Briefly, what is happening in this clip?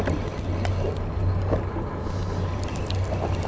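Fishing boat's engine running at a steady low hum, with faint scattered clicks over it.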